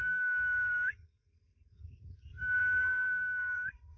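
Someone whistling two long, steady, breathy notes at the same pitch, each about a second and a half long and each ending with a short upward flick, with a pause of about a second and a half between them.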